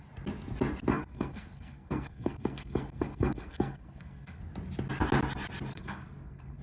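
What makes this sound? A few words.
frying, chopping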